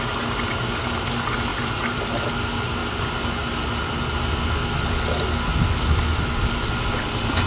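Premixed 50/50 antifreeze coolant pouring steadily from a plastic jug through a funnel into a radiator, topping it off.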